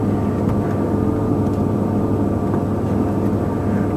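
Steady low hum and hiss with a faint constant tone running through it.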